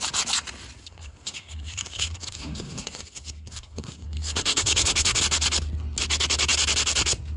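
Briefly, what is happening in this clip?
Walrus ivory being hand-sanded with folded sandpaper: runs of quick back-and-forth scratchy strokes, broken by short pauses.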